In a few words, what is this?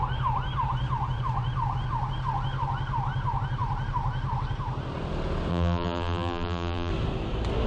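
siren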